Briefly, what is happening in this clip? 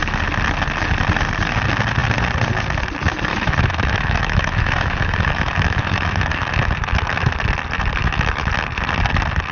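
Motorcycle riding at steady speed: engine running under a constant rush of wind noise on the bike-mounted microphone.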